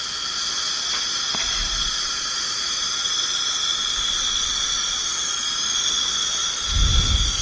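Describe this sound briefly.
Dental suction running.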